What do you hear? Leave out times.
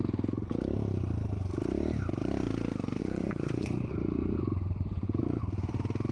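Off-road dirt bike engine running hard and revving up and down over a rocky trail, its pitch rising and falling repeatedly, with scattered clatter of stones under the tyres.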